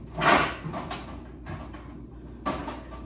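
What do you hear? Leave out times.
Metal baking pans and cupboard doors clattering and knocking as pans are rummaged through in a kitchen cabinet.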